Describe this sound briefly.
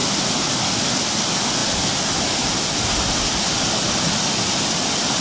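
Waterfall pouring down rock ledges: a steady, unchanging rushing hiss.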